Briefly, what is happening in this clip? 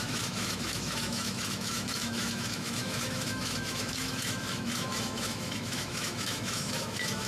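Folded paper entry slips being shaken and swirled in a ceramic bowl, giving a continuous rustling and scraping that stays steady throughout.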